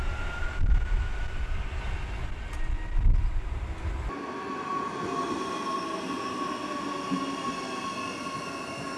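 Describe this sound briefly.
Adelaide Metro 4000-class electric train pulling away, its traction motors whining and stepping up in pitch several times over a low rumble as it gathers speed.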